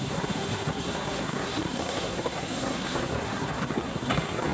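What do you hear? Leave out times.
Eurocopter EC120 Colibri helicopter running on the ground with its main rotor turning: a steady mix of turboshaft and rotor noise.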